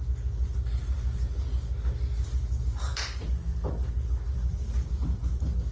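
A steady low rumble, with one short sharp noise a little past two and a half seconds in.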